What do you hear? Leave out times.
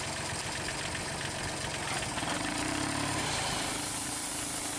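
Tractor engine running an air-blast orchard sprayer, its axial fan blowing mist out through a ring of nozzles.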